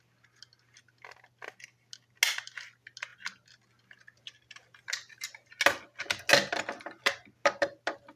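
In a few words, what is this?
toy train parts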